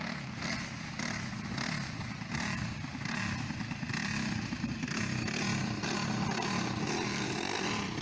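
A racing go-kart's twin Predator 212 single-cylinder four-stroke engines running under throttle, growing louder as the kart comes closer.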